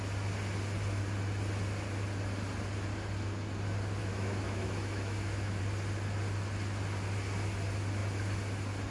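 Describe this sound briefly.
Hobart commercial dishwasher running a wash cycle: a steady low hum from the pump motor under an even rushing noise of water spraying inside the closed cabinet.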